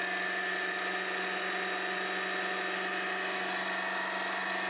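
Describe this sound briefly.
MerCruiser 350 Mag MPI V8 inboard running in forward gear at idle, with the boat on its trailer, turning the Bravo One outdrive.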